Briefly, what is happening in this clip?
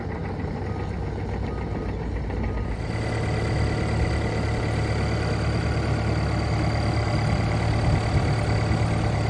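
Takeuchi TB290 mini excavator's Yanmar 3.3-litre four-cylinder diesel running.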